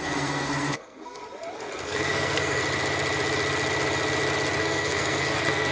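Juki sewing machine stitching fabric: a short run of about a second, a pause, then a longer steady run at an even rapid stitch rate.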